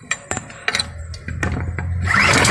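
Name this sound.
lawn mower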